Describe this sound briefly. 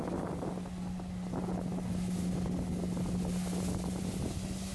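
Personal watercraft engine driving a Flyboard through its hose, a steady drone with the hiss of the water jets.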